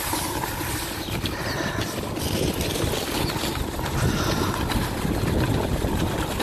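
Sled sliding fast over packed snow: a steady rushing, scraping noise of the runners, with snow spraying up and wind on the microphone.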